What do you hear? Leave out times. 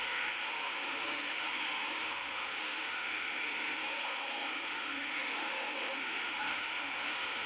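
Makita 7-inch angle grinder with a 36-grit grinding disc, running steadily against the cut edge of steel tubing to grind it clean.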